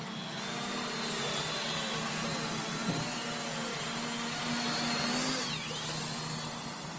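Sub-250 g Parrot ANAFI quadcopter on Betaflight taking off and flying: a steady, very quiet propeller whir whose pitch wavers as the motors change speed, with a short dip in pitch a little before six seconds in.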